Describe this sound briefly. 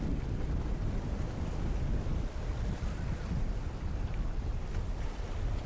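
Wind buffeting the microphone in a heavy, uneven rumble over the wash of sea waves.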